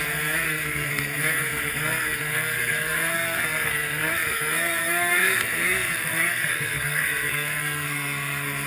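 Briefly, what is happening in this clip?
Snowmobile engine running under way.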